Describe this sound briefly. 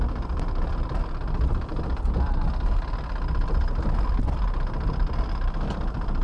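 A boat's engine running steadily and loudly, with no change in pace.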